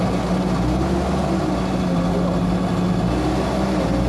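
Diesel engine of a Volvo MC-series skid-steer loader running steadily while the loader is driven into a dirt pile, its pitch wavering slightly as it takes load. The push is a test of whether the drive locks up when the machine strains.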